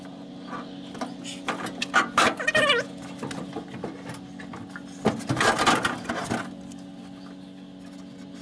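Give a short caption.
Sheet-metal floor patch panel being shifted and pressed into place in a truck cab floor: irregular metal clanks, rattles and scrapes, with a faint steady hum underneath.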